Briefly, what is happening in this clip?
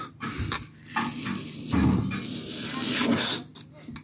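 Snap-off utility knife blade cutting through a sheet of 5 mm XPS foam: a string of scratchy, squeaky cutting strokes that stop and start with short pauses between them.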